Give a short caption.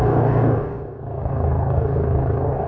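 Lexus IS200t's turbocharged 2.0-litre four-cylinder idling through an aftermarket catted downpipe and valved cat-back exhaust.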